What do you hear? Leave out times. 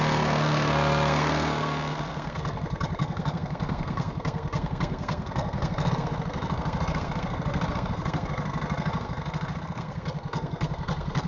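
Small wooden boat's engine running steadily under way.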